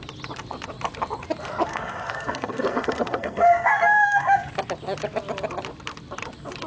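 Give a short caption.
A flock of chickens and roosters feeding at a plastic trough: beaks tap rapidly against the trough, with clucking throughout.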